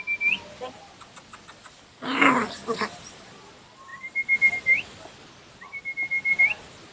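Seven-week-old chocolate Labrador retriever puppies at play, with a short yelp about two seconds in. Three brief, high, trilled calls, each flicking up at the end, repeat every couple of seconds.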